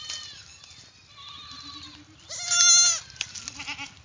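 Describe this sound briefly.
Goat kids bleating: a run of about seven quavering calls.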